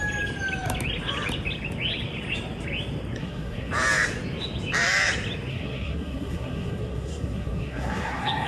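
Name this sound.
rooster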